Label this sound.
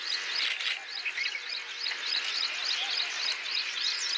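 bird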